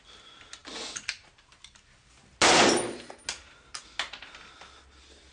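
Gunfire: a very loud burst of rapid shots about two and a half seconds in, followed by a few sharp single cracks.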